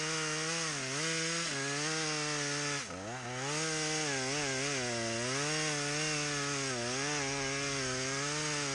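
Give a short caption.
Two-stroke chainsaw running at high revs and cutting pine, its pitch sagging and recovering as the chain bites.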